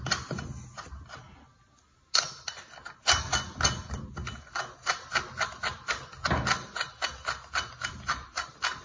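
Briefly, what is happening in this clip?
Lug nuts being spun by hand onto the wheel studs of a steel trailer rim.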